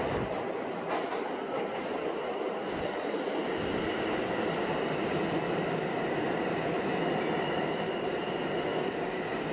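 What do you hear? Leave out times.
R160 subway train running into the station and past the platform: loud, steady rumble and rattle of the cars on the rails, with brief high wheel squeals several times.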